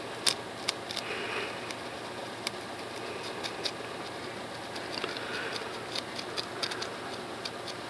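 Plastic comb scratching a dry, flaky scalp, loosening dandruff: faint, irregular scratchy clicks.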